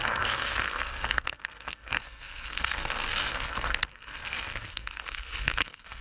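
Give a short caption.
Waterfall spray pelting the camera like heavy rain, over the steady rush of the falling water, with crackling from drops striking the microphone. The sound cuts out for a moment a few times.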